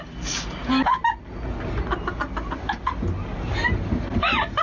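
Two short high, gliding vocal sounds from girls, about a second in and again near the end, over a steady low rumble and a few small clicks.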